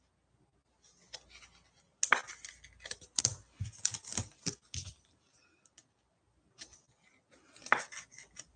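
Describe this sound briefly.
Off-and-on rustling, scraping and clicking of trading cards and stiff plastic top loaders being handled.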